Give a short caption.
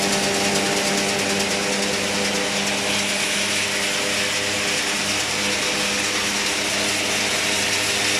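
New red stationary crop-processing machine running steadily.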